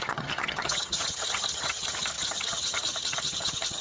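Crowd applauding: scattered claps at first, filling out into steady, dense applause about a second in.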